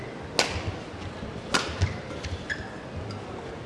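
Badminton rally: two sharp racket strikes on the shuttlecock a little over a second apart, then a few faint ticks and short squeaks, over a low steady arena background.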